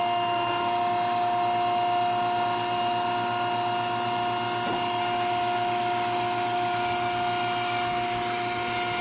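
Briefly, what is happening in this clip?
Steindl-Palfinger hay crane running: the motor in its operator's cabin gives a steady whine.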